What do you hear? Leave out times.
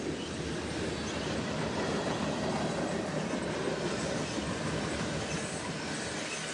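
Freight train of covered hopper cars rolling past close by, steel wheels clattering over the rails in a loud, steady rumble.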